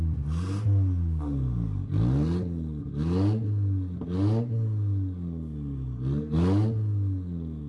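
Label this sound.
car exhaust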